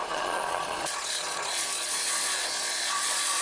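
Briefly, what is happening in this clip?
Small metal hand-tool clicks and snips: a screwdriver on a burner part and tin snips cutting thin sheet metal.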